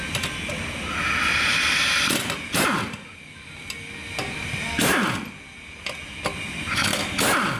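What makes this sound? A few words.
impact wrench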